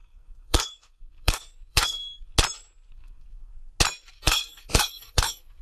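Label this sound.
pistol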